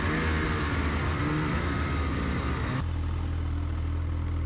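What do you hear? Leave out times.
Snowmobile engine running under way, with track and snow noise.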